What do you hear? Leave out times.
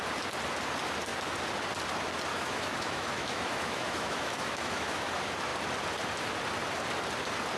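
Heavy rain falling steadily: a dense, even hiss with scattered sharp taps of single drops and no thunder.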